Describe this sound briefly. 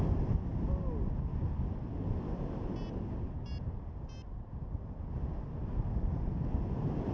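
Wind rushing over an action camera's microphone in paraglider flight: a loud, rumbling rush that swells and eases.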